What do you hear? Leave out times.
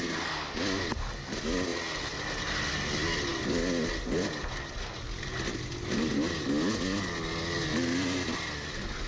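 Yamaha YZ250 two-stroke dirt bike engine, heard from the bike itself, revving up and down continuously as the throttle is worked over rough ground.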